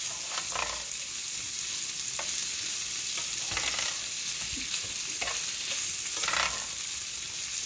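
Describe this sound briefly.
Diced boiled potatoes sizzling steadily in a ridged nonstick pan as a spatula stirs them, with a few louder scraping strokes of the spatula against the pan.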